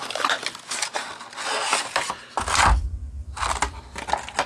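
Cardboard box and clear plastic blister pack being handled as a small Bluetooth speaker is pulled out of its packaging: scraping, crinkling and clicking of cardboard and plastic, with a heavier thump a little past halfway.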